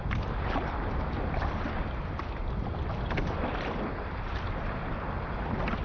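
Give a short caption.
Wind buffeting the microphone in a moderate breeze, with water splashing and lapping irregularly around a sea kayak underway at sea.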